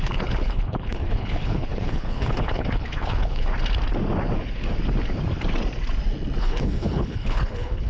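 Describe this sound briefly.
Wind buffeting the microphone of a mountain bike's ride-along camera at speed, with the tyres crunching over loose gravel and dirt and the bike rattling in a stream of small knocks and clicks.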